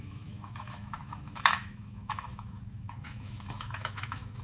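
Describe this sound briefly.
Scattered light clicks and taps of hands handling wires and plastic plug connectors against a plastic RC buggy chassis, over a steady low hum.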